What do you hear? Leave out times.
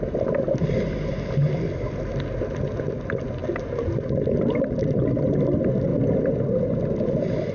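Underwater scuba breathing through a regulator.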